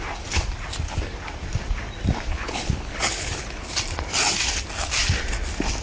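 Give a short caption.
Footsteps crunching through dry fallen leaves on a woodland path in a steady walking rhythm, over a low rumble on the microphone.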